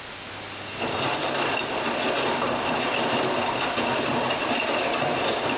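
AEG Lavamat 86760 front-loading washing machine in its wash cycle: after a short click, the drum motor starts about half a second in with a steady high whine, and the wet laundry sloshes and tumbles in the turning drum.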